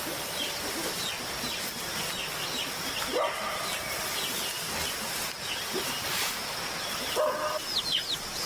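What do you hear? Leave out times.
Chickens calling.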